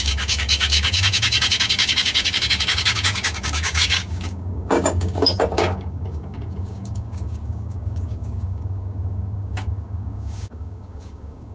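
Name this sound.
stone abrading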